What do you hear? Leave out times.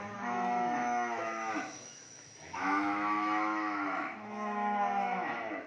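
Cattle mooing.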